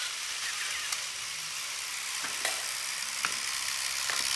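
Several battery-powered toy trains running on plastic track: a steady hissing whir with a few sharp clicks scattered through it.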